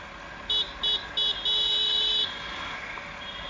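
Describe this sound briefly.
Vehicle horn honking.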